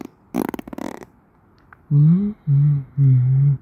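A man humming three short, low, steady notes in the second half. Earlier, about half a second in, comes a brief rattling burst.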